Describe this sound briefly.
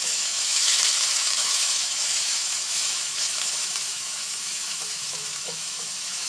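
Minced meat with ginger-garlic paste sizzling as it fries in hot oil in a karahi, its own water already cooked off.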